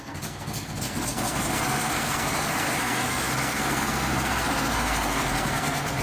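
Zetor 8045 tractor's four-cylinder diesel cold-starting after a year standing: it cranks with an even pulsing beat, catches about one and a half seconds in, and then runs steadily and louder.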